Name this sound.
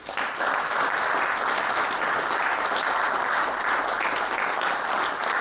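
applause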